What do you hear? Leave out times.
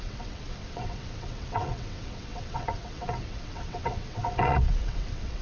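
Woodpecker pecking at seed on a metal hanging feeder.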